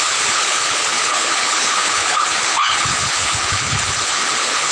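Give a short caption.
Strong storm wind and heavy rain: a steady, even rushing noise with a thin steady tone running through it. Late on, gusts buffet the microphone in a cluster of low thumps.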